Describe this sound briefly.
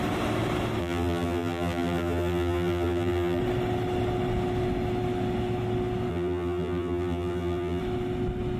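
XCMG GR1803BR motor grader's diesel engine running as the grader works the road and draws away, fading gradually. A steady whine sits over the engine noise.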